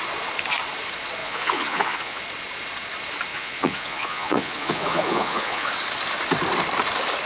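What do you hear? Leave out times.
A small boat moving through marsh water with no engine running: water splashing and swishing along the hull.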